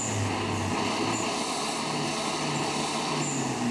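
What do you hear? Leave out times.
Toyota Hilux diesel engine revving hard while its wheels spin in mud and water, churning up a hissing spray of mud.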